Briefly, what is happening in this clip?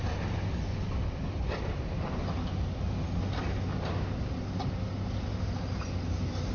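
Heavy diesel engines of working excavators and a passing truck running steadily, with irregular sharp knocks and clatter from rock being dug and dropped.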